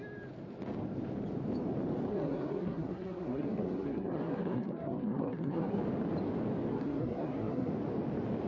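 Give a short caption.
Jet engines of a Boeing 737 heard from inside the cabin on the landing rollout.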